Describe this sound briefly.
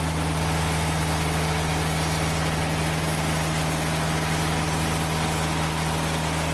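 Engine of a TimberKing 2020 portable band sawmill running steadily.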